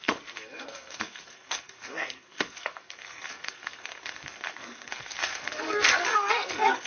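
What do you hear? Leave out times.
Christmas wrapping paper being torn and crinkled as a small child unwraps a present, in scattered crackles.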